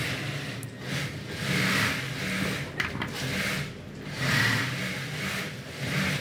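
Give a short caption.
Engine running.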